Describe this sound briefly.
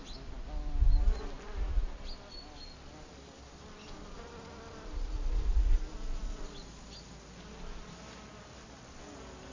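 Bees buzzing as they fly about close by, in several spells, the hum rising and falling in pitch as they pass. Low rumbles come and go underneath.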